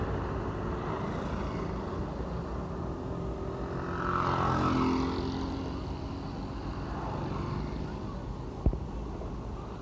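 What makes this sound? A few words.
truck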